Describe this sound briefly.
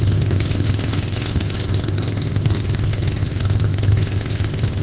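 Outrigger motorboat (bangka) engine running steadily under way, a constant low drone with no change in speed, over the rush of water along the hull.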